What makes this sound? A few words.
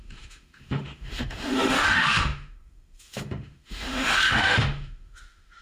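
hand plane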